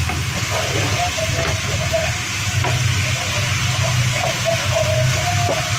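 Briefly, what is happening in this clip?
Sliced shallots sizzling as they fry in oil in a wok, with a wooden spatula scraping and knocking against the pan as they are stirred, many short knocks throughout.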